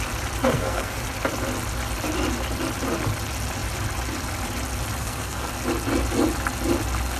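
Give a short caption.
Eggs in tomato sauce simmering and sizzling in a pan while a metal spatula is slowly stirred through it.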